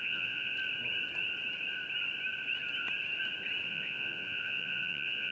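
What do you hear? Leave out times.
A dense chorus of coqui frogs: countless overlapping two-note 'ko-kee' calls merge into a steady high chirping on two pitches, the upper note rising in quick little chirps.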